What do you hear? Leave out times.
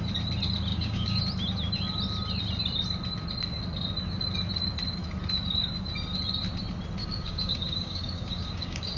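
M4 Sherman tank on the move, its engine a steady low drone under a continuous high squeal and scattered clanks from its steel tracks.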